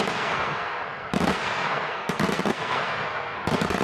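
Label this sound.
fireworks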